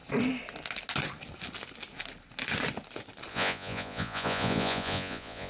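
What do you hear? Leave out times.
Plastic mailing bag and its wrapping crinkling as they are handled and pulled open, in irregular rustles with a few short tearing sounds.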